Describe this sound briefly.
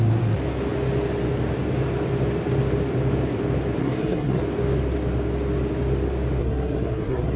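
Motor yacht under way at cruising speed: a steady engine drone with the rush of water and wind along the hull.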